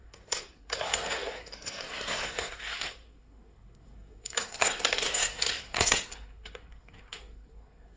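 Miniature ceramic plates and dishes clinking and clattering against each other and a hard surface as they are handled and set down. A single click comes about half a second in, then two runs of clatter of about two seconds each, and one last click near the end.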